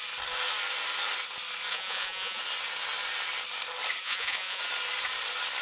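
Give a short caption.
Table saw running and cutting wood: the steady whine of the motor and blade under the hiss of the cut.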